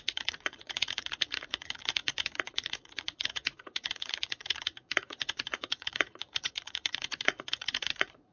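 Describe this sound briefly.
Fast, continuous typing on a TX EO87 mechanical keyboard with lubed KTT Red Wine switches, 70 g springs, an aluminium plate, foam dampening and pudding keycaps: a rapid stream of key clacks, broken by about a dozen brief pauses.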